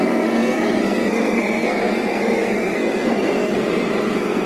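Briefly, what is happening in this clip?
JCB JS140 tracked excavator's diesel engine running under load, with a steady hum, as the machine levers itself up onto a flatbed truck with its boom and bucket.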